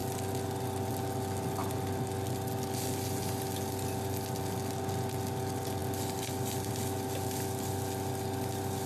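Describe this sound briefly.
Steady mechanical hum of a motor, holding several unchanging tones.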